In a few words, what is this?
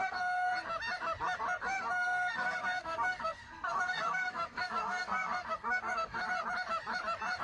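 goose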